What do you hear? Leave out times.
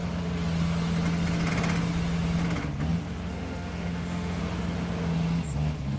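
Pistachio harvester's engine running close by, its pitch rising and falling as it revs.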